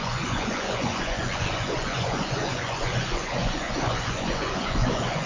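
Steady hiss of recording background noise from the narrator's microphone setup, with no speech or other distinct sound.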